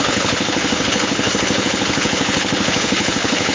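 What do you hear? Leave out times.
Small diesel engine running steadily.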